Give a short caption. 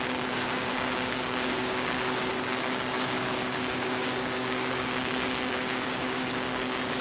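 Yamaha RX1 Genesis 1000 cc four-stroke, four-cylinder snowmobile engine driving the propeller of a gyrocopter in steady cruise flight: an even drone at constant speed over a rush of air in the open cockpit.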